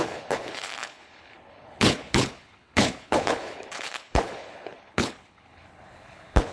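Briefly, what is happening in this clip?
Small consumer repeater fireworks firing shot after shot into the air.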